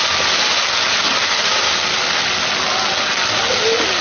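Lamtoro (leucaena) seeds frying with spices in oil in a wok, a steady sizzle, with a single click right at the start.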